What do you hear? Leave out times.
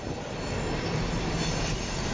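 Coal hopper cars of a BNSF freight train rolling past, steel wheels squealing on the rails in several high, steady tones over a continuous rumble of the cars.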